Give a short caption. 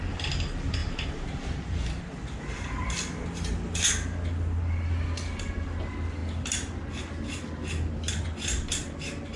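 Small metal clicks and clinks from a bicycle rear-wheel hub being taken apart by hand, as the axle, nuts and spacers are worked loose and turned. The clicks come singly and scattered.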